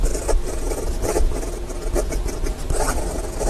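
Steel nib of a Leonardo Momento Zero Grande 2.0 fountain pen scratching across notebook paper in quick, irregular cursive strokes, a fast-writing test of whether the ink feed keeps up.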